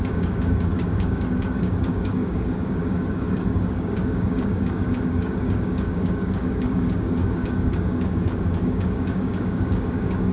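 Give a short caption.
Heavy diesel engine running steadily with a deep hum.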